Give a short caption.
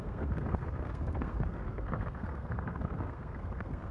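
A car driving, heard from inside the cabin: a steady low rumble with rushing road and tyre noise.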